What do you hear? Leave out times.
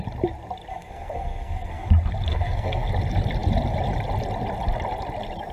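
Scuba diver breathing through a regulator underwater.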